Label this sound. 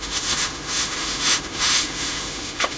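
paper cutter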